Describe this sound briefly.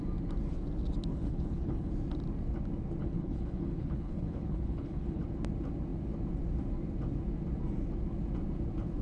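Jet airliner cabin noise at low engine power while the plane moves slowly on the runway before take-off: a steady low rumble with a few faint rattling ticks.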